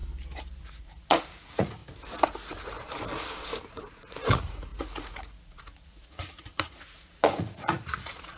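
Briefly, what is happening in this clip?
Cardboard trading-card box being handled: the inner box slides out of its sleeve and plastic-wrapped booster packs are lifted out. There are scattered rustles, scrapes and several sharp knocks of cardboard.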